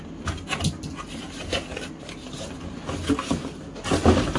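Cardboard shipping box being handled: scattered light scrapes and rustles of the flaps, with a louder cluster of scraping about four seconds in as the cardboard shoebox is pulled against the box.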